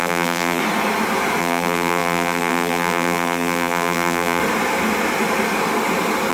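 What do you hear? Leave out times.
Steady whooshing hum of a fan-driven machine running.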